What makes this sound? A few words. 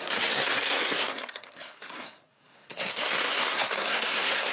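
paper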